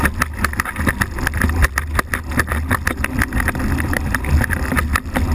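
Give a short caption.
Microlight trike's engine and pusher propeller running steadily behind the pilot, with heavy wind buffeting on the microphone.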